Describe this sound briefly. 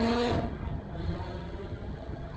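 Motorcycle engine running under way with steady wind rumble on the microphone.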